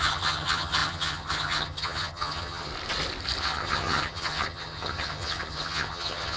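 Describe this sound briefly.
Gasoline pouring from a plastic gas can through a funnel into a portable generator's fuel tank.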